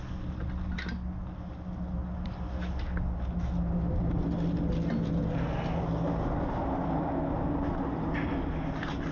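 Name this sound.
vehicle engine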